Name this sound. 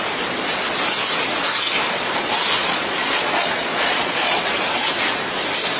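scraping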